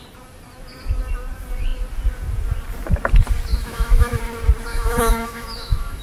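A flying insect buzzing, its drone rising and fading for several seconds, with gusts of wind rumbling on the microphone and a short high bird chirp near the end.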